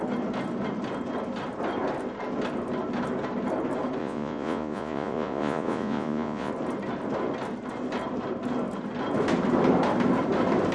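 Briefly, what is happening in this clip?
Snuff mill machinery running.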